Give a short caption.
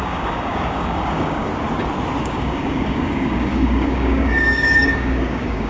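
Busy street ambience with a steady traffic rumble.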